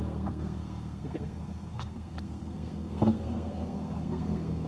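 Steady low motor hum like a running engine, with a few light crackles, the sharpest about two and three seconds in, such as dry leaves being stepped on.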